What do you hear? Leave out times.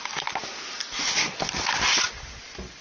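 Handling noise of a handheld camcorder: scattered small clicks and taps.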